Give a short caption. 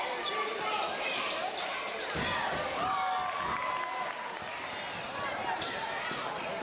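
Basketball bouncing on a hardwood gym floor.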